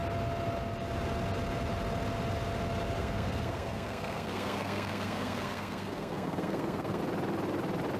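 UH-1Y Huey helicopter in flight: steady rotor and turbine engine noise, with a faint steady whine that stops about halfway through.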